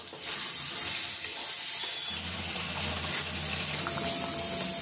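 Spice masala frying with a steady hiss in an iron kadhai. About two seconds in, a deeper rushing joins as water goes in and the curry bubbles.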